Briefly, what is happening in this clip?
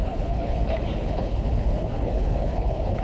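Steady wind rumble on the microphone of a camera out on an open-air ice rink, with distant voices of players and spectators and occasional faint knocks from the play far down the ice.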